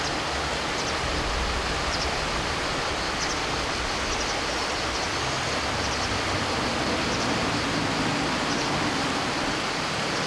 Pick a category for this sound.
Sound effects > Natural elements and explosions